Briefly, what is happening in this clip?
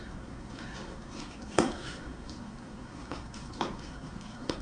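Small irregular clicks, ticks and scrapes of a screwdriver working the terminal screws of a modular circuit breaker while stiff wires are pushed in and handled.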